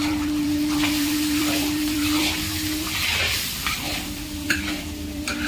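Masala and chicken sizzling in a large black kadai while a spatula stirs and scrapes through it, with a few sharp knocks of the spatula against the pan in the second half.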